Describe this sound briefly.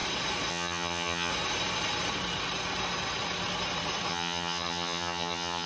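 Metal lathe running, its tool cutting the final ten thou from the dish in an aluminium piston crown.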